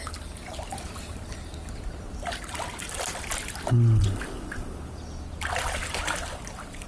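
Water splashing and trickling as a child swims in an above-ground pool, in three bursts of splashing: near the start, around two and a half to three and a half seconds in, and around five and a half to six and a half seconds in. A short low sound with falling pitch comes about four seconds in.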